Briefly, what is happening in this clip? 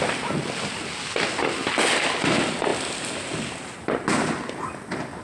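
Consumer fireworks going off around a neighbourhood: a string of sharp bangs and pops at irregular intervals, some near and loud, some farther off.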